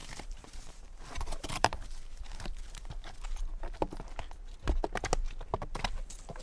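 Snowshoe footsteps crunching over thin, patchy snow and forest floor, an irregular run of short crunches.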